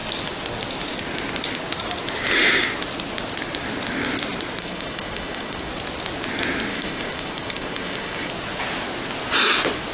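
Light, quick taps of a small plastic spoon, about three or four a second, sprinkling fine dirt onto glued model scenery, with a few soft breaths through the nose and a louder noise near the end.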